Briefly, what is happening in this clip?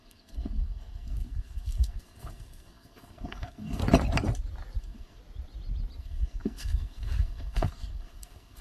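Stones knocking and scraping as loose rocks are picked up and moved on a rocky slope.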